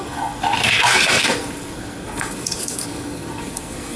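Water splashing and dripping in a small plastic toy car-wash basin about a second in as a die-cast toy car is moved through it, followed by a few faint plastic clicks.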